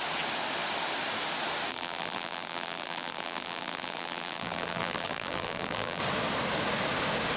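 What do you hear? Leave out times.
Steady rush of a river waterfall and white-water rapids.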